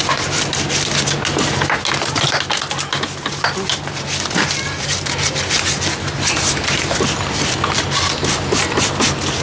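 Hand brush scrubbing the bare, grimy powerhead of a small outboard motor: an irregular run of short scratchy strokes.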